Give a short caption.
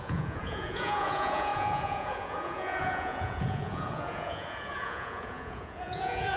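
Volleyball game in a reverberant gymnasium.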